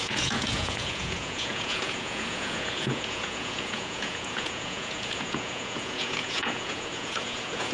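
Light scattered clicks and taps of a plastic ruler against a book and tabletop while a picture-book page is turned, the sharpest tap a little over two and a half seconds in and another just before the end.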